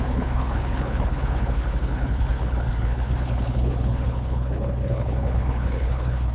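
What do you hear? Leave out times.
Heavy diesel engine of an earthmoving machine running steadily under work.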